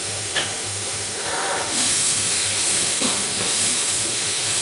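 Tomato and sauce sizzling in a hot steel wok while a metal spatula stirs and scrapes it, with a few sharp clicks of the spatula against the wok. The sizzle gets louder about two seconds in.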